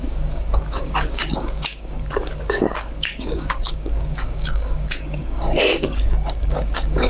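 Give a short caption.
Close-miked chewing and biting of pan-fried dumplings: wet mouth clicks and smacks in an irregular stream, over a steady low hum.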